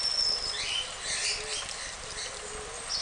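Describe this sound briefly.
Small birds chirping and twittering, many short high calls overlapping one another all the way through, faint over a steady low hiss.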